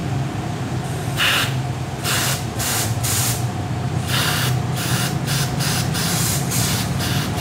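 Compressed-air blow gun fired in about a dozen short hissing bursts, starting about a second in, blowing dirty fuel out of a Toyota Avanza's in-tank fuel pump and filter assembly to clean the filter.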